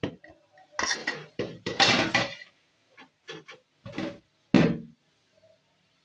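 A plastic spatula scraping and knocking against a stainless-steel mesh strainer and bowl as lemon pulp is pressed through. It comes as a run of short knocks and scrapes, with a longer scrape about a second in and a heavier knock past the middle.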